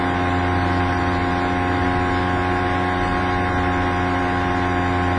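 Steady electrical mains hum: a constant buzz of several fixed tones over a low hiss, unchanging throughout.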